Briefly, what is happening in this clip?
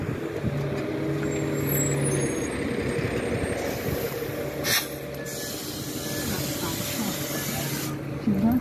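Double-decker transit bus pulling in to a bay, its engine humming louder as it approaches. Late on it stops with a sharp burst of air hiss from the air brakes.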